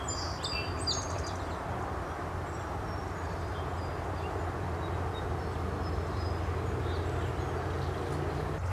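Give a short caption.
Steady hum of distant road traffic.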